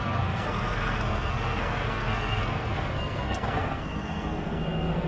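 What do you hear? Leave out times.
DAF XF tractor unit's diesel engine running as the tractor pulls forward clear of its parked semi-trailer.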